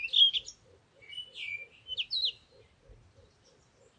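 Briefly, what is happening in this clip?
A songbird singing in short bursts of quick, high, sliding chirps.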